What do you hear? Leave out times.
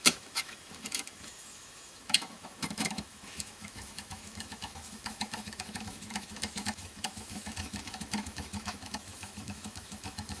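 Small clicks, ticks and scrapes of wires being fitted into a plastic screw terminal block and a screwdriver turning the terminal screws.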